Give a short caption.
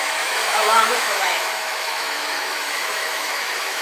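Hoover Air Cordless battery-powered upright vacuum running on carpet: a steady motor whine with airflow hiss.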